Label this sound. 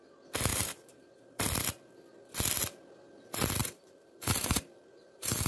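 welding arc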